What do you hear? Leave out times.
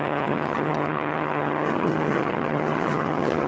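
Jet engines of a four-engined widebody airliner passing low overhead and moving away.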